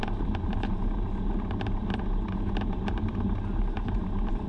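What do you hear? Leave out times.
Cessna 172's piston engine and propeller running steadily while the plane taxis, heard inside the cockpit as a loud, even drone, with scattered light clicks.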